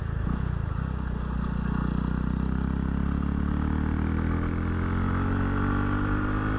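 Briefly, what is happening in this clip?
Yamaha FZ25's 249 cc single-cylinder engine under way. Its pitch climbs repeatedly and drops back as the motorcycle accelerates and eases off.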